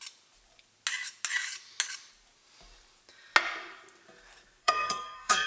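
A metal spoon scraping and clinking against a small metal cup as ghee is spooned out, with a sharp clink about three and a half seconds in and two ringing metallic clinks near the end.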